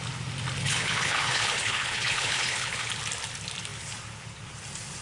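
Muddy water sloshing and splashing around the tyres of a 4x4 SUV wading slowly through a flooded mud hole, loudest about half a second in and then tapering off. The engine's low running is heard underneath at the start, then fades.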